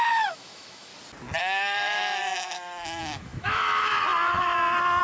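Sheep bleating: three long calls in a row, the last the longest and loudest, running from about four seconds in to the end.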